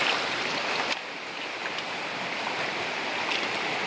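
Muddy rain-season river rushing steadily over a rocky, shallow bed, a constant roar of moving water that drops a little in level about a second in.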